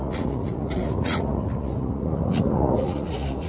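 Small trowel and hand scraping and smoothing wet cement against the inside of a cement mould, in repeated short, irregular scrapes.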